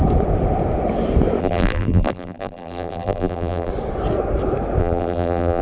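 Skateboard riding: the wheels rumble steadily as it rolls, with two sharp clacks of the board about two seconds in, less than half a second apart, then the rolling builds again.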